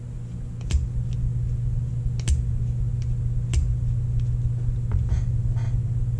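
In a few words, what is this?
screwdriver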